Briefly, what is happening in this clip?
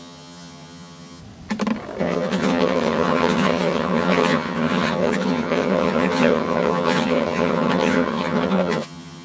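Marble-run balls rolling and clacking down wavy ramps, with many quick knocks and clicks.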